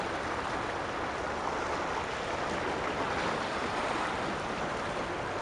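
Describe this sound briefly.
Steady rushing wash of waves on open water.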